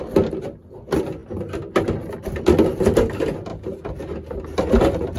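Team Infinity size 18 nitro engine being turned over by hand with its pull start: a series of irregular clicks and rasps as it is worked against compression. The engine has compression.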